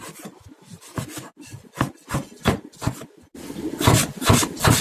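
Kitchen knife chopping a tomato on a plastic cutting board: a series of knife strokes against the board. They come louder and quicker, about three a second, from about four seconds in.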